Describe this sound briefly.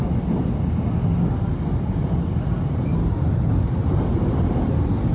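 Steady low rumble of a train running at speed, heard from inside the carriage.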